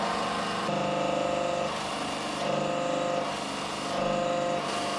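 A workshop press running as it dishes a steel plate between dies. It makes a steady mechanical hum whose pitch shifts every second or so.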